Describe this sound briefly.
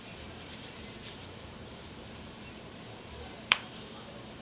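Hands handling a small fabric doll bag.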